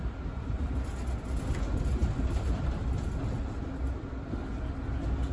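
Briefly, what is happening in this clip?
Inside a Mercedes-Benz Citaro 2 city bus on the move: a steady low rumble of engine and road, with a faint steady whine and a few light rattles.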